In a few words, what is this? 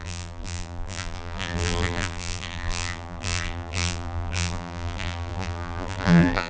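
spray can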